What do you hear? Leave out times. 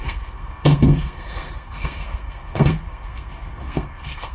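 Cardboard trading-card box and its packaging being handled and opened by hand: scattered soft taps, knocks and rustles.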